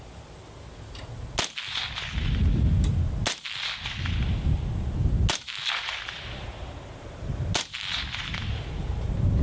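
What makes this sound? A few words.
rifle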